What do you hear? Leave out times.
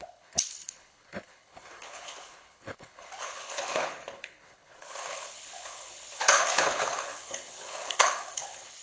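Hard plastic toys, stacking rings and a toy car, knocking and clattering on a tiled floor as a toddler handles them.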